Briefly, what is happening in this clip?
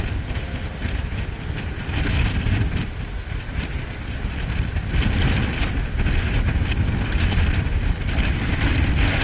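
Wind buffeting the microphone: a steady, uneven low rumble with a lighter hiss above it.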